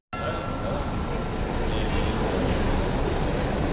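Town street traffic noise, a steady wash of passing vehicles, coming in abruptly after a brief moment of silence near the start.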